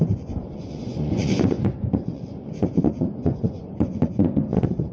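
Aerial fireworks shells bursting overhead in a quick, irregular run of about a dozen deep booms, several overlapping.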